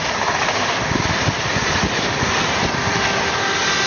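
ICE high-speed electric train passing close by at speed, a steady rush of air and wheel noise that ends as its last car goes by near the end, with wind buffeting the microphone.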